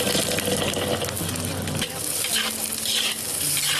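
Fresh broad beans sizzling in a hot wok while a spatula stirs them, with scraping against the wok.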